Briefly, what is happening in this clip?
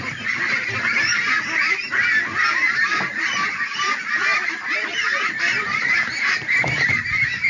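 A large flock of domestic ducks quacking together in a dense, continuous chorus of many overlapping calls.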